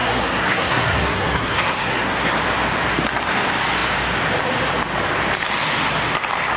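Ice hockey game din in a rink: a steady, loud rushing noise, with a few faint knocks.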